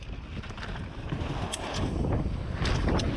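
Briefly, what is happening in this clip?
Wind buffeting the microphone at riding speed, with the rattle and clatter of a mountain bike jolting down a rocky downhill trail.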